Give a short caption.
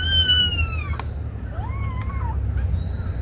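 A cat meowing over and over.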